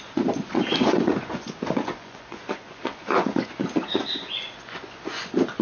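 Deer fawns moving about: scattered knocks and scuffs, with a brief high squeak at the start and another about three and a half seconds in.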